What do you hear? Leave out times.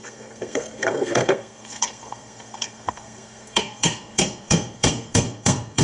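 A hammer tapping a bearing driver to seat a bearing in a heated aluminium crankcase, a bearing that won't drop in on its own.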